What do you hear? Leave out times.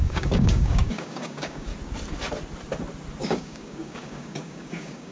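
Scattered knocks and clatter of the Piaggio Vespa GTS scooter body being lifted and shifted off its unbolted engine and rear wheel.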